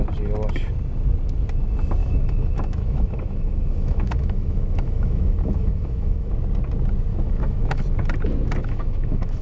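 Car cabin noise while driving slowly: a steady low rumble of engine and tyres, with scattered clicks and knocks.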